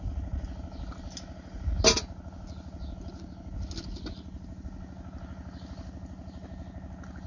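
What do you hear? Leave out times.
A motor runs steadily with a low, even thrum in the background.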